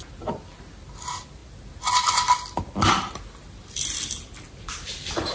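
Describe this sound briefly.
Plastic bottles of glitter shaken and tapped, sprinkling glitter and sequins into a glass dish of slime, in repeated short rattling bursts with gaps between. Sharp clicks of plastic lids and cases being opened and handled.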